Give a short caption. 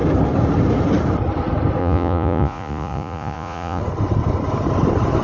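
Motorcycle engine running under way with wind buffeting the microphone. The sound changes abruptly a few times as short riding clips are cut together.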